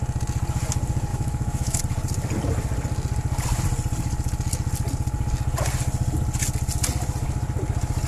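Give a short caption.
A small boat engine running steadily with a fast, even chug. Scattered clicks and knocks of handling on deck sound over it.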